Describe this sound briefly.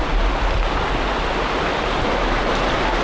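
Steady rushing of a small creek's water flowing over rocks below a footbridge.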